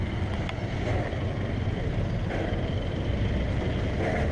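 Street traffic passing close by: jeepney and truck engines and motorcycles, a steady low rumble, with a short click under a second in.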